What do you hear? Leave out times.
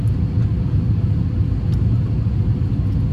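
Steady low rumble of engine and airflow noise heard inside the cabin of an Airbus A350-1000 airliner.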